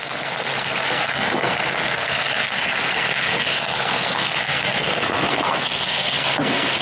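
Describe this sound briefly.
Chopped tomato with onion, garlic and chile sizzling in a hot frying pan.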